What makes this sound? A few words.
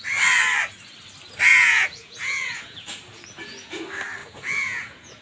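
crow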